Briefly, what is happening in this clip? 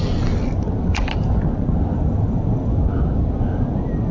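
Fishing rod and baitcasting reel being handled.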